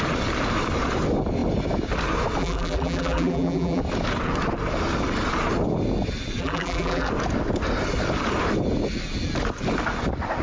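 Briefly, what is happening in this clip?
Wind buffeting the action camera's microphone as a mountain bike rolls fast down a dirt trail, with the rumble of tyres on packed earth underneath.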